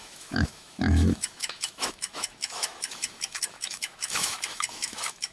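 A pig grunting, two short grunts about half a second in, followed by a countdown timer ticking about four times a second.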